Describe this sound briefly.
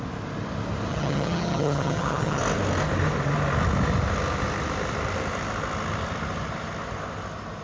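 Motor vehicles, cars and a truck, driving past on a winding road, their engines and tyres swelling and fading.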